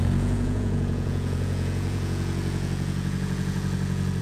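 Nissan SR20 four-cylinder engine catching and settling into a steady idle, run with a coolant funnel on the radiator so the cooling system can be bled.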